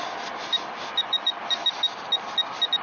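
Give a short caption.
Teknetics Tek-Point pinpointer probing wet sand.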